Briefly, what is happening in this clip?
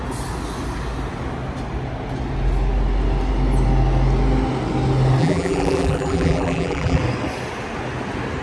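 Road traffic on a busy multi-lane city street: steady engine and tyre noise.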